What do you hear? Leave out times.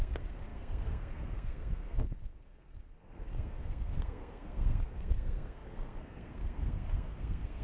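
Wind buffeting the microphone in loud, gusting rumbles over the wash of ocean surf.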